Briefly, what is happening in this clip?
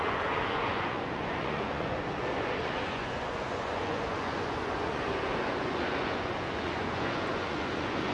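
Airbus A321neo's twin turbofan engines running loud and steady as the airliner rolls along the runway, with a faint whine that slides in pitch.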